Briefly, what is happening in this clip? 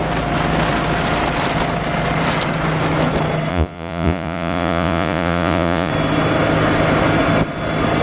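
Small boat's outboard motor running steadily at cruising speed, with wind noise on the microphone and a few brief dips in the level.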